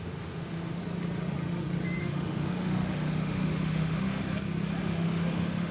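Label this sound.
engine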